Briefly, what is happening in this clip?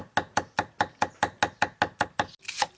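Cleaver chopping on a wooden chopping board, mincing garlic and slicing shallots. It starts with a few single heavy blows.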